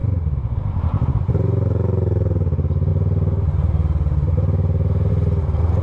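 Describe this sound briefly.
Kawasaki Versys 650 parallel-twin running through a loud aftermarket exhaust.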